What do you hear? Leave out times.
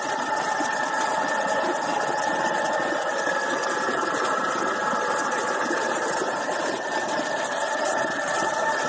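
Motor-driven clay-processing machine running steadily: an even mechanical noise with a few constant tones that does not change.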